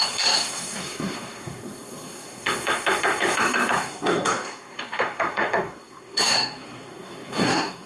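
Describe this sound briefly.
Scarlet macaw's claws tapping and scraping on a wooden tabletop and chair as it walks and hops about.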